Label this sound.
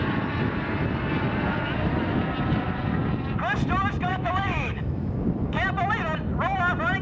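motorcycle engine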